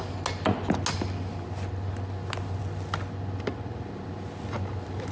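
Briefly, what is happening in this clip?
Handling sounds from a metal bus electrical plug and multimeter test leads being picked up and set down.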